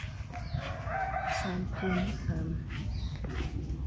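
A rooster crowing once, starting about a second in.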